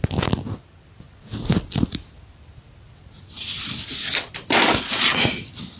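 Sheets of paper rustling and crackling as they are handled, in three bursts, the longest and loudest about three to five seconds in.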